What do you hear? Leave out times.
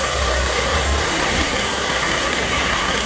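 Refrigeration evaporator fan blowing steadily with a humming tone inside the van's open insulated cargo box.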